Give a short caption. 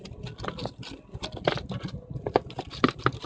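Thin plastic sleeve crinkling and crackling in irregular bursts as it is handled and pulled off a small GPS unit, with light rustle of the cardboard box.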